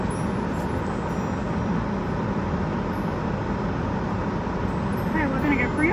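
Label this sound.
car window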